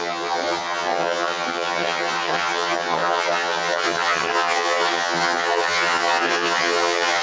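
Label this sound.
sea waves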